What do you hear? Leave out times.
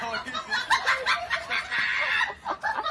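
Laughter.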